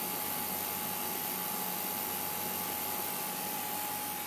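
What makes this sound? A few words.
refrigeration compressor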